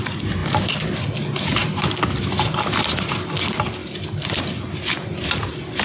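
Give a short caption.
Irregular clicks, ticks and scrapes of a Neutrik XLR connector being handled: its metal shell and rubber boot are unscrewed and screwed back together by hand, with a thread the maker suspects got a little cross-threaded.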